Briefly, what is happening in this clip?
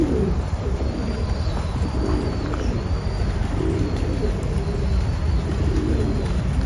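Doves cooing over and over in low, warbling phrases, with faint high chirping from small birds behind them.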